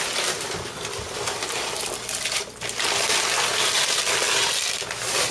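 Corn kernels poured from a plastic bag into a crock pot, a steady rustle and patter of small pieces falling in. It grows louder over the last few seconds.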